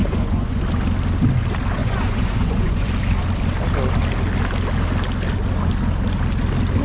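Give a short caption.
Zodiac inflatable boat's outboard motor running steadily under way, with wind rushing over the microphone.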